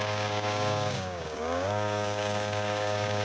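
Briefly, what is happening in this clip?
Backpack brushcutter engine running at high revs while cutting grass.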